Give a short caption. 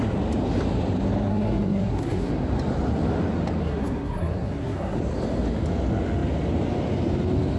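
Road traffic at a roundabout: car engines running close by in a slow queue.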